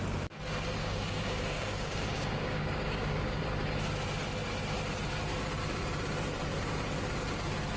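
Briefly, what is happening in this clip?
Heavy diesel engine of a tractor-mounted paddy harvester running steadily.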